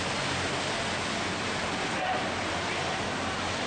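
Steady outdoor noise of wind and water, with one short sharp sound about two seconds in. It is part of a beat that repeats about every three seconds, in time with the strokes of a crew rowing a wooden boat.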